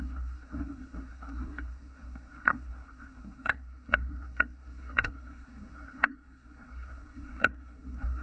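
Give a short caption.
Water washing and splashing along the hull of a small wooden sailing dinghy under way, over a steady low rumble.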